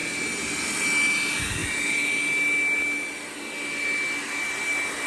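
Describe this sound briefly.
DreameBot D10 Plus robot vacuum running across a tiled floor, a steady high-pitched fan whine over a rushing suction noise.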